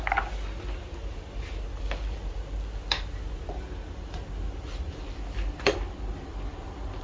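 Scattered light clicks and taps of a metal serving spoon against a steel cooking pot and plastic containers as cooked khichuri is scooped out, about seven in all, over a low steady hum.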